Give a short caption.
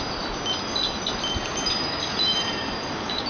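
Metal wind chimes ringing on and off in gusty wind, several high tones overlapping and hanging on, over a steady rush of wind.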